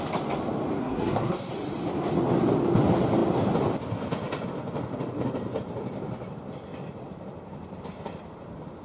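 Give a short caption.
Two-car Joshin Electric Railway 700 series electric train (former JR 107 series) running past with its wheels clacking over the rail joints.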